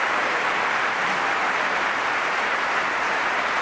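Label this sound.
applause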